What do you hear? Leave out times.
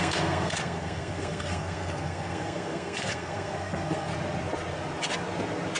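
Kitchen knife slicing through soft cooked sweet potato and tapping down on a wooden hinoki cutting board.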